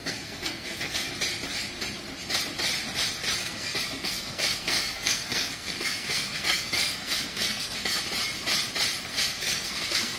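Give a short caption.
A long freight train of railway tank wagons rolling past, its wheels clattering over the rail joints in a rapid, even clickety-clack.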